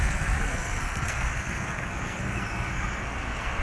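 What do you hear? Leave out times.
Motorcycle traffic on a town road.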